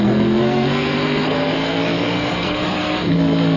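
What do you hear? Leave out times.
SK modified race car's engine at racing speed, heard from inside the cockpit.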